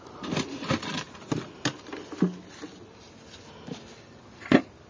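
Hands rustling and clicking against a clear plastic tub and its soil and grass while a plant is pressed into place: a run of small scratchy clicks in the first couple of seconds, then one sharper click near the end.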